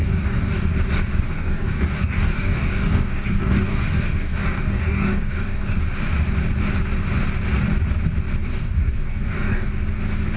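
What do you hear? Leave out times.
Car on the move: a steady low rumble of engine, road and wind noise picked up by a camera mounted on the bonnet.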